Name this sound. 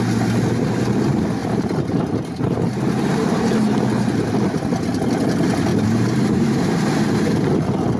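truck engine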